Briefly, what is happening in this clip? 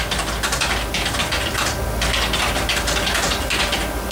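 Computer keyboard being typed on: irregular key clicks throughout.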